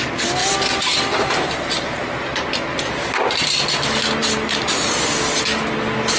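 Aerosol spray-paint can spraying in a series of short hisses, the strongest about three seconds in.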